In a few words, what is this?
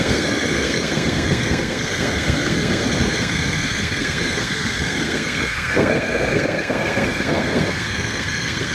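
zip line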